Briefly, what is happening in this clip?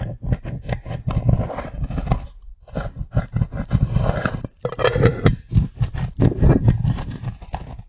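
Close-up crunching and crackling as slime and crushed makeup are squeezed and mixed by hand, in dense runs of sharp clicks.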